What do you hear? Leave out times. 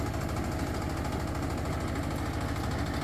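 Walk-behind two-wheel power tiller's single-cylinder diesel engine running steadily under load while its rear rotary tiller churns through the soil.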